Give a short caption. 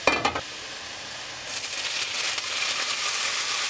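Rice frying in hot oil in a frying pan.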